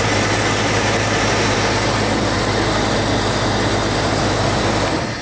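1996 Jeep 4.0-litre inline-six idling steadily just after starting. The sound dies away near the end.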